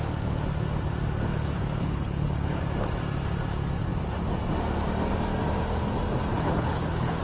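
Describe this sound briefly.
Honda Winner X motorcycle's single-cylinder four-stroke engine running under way, its pitch shifting up and down several times with throttle and gear changes.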